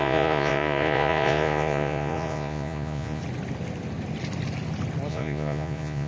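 A horn sounding one long steady chord of several tones, the loudest thing here, dying away about halfway through. A steady low rumble runs underneath.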